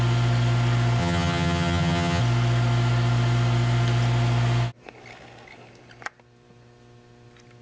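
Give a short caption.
A steady, loud electric motor hum, with clicks and scrapes as investment plaster is stirred with a spatula in a rubber mixing bowl.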